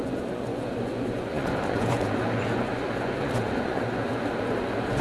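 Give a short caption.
Steady road and engine rumble inside a car cabin at freeway speed.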